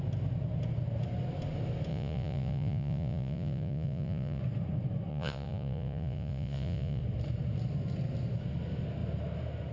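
Steady low rumble of background noise, with one sharp click about five seconds in.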